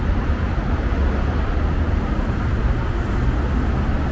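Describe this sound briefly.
Steady city traffic noise: a continuous low rumble of road vehicles.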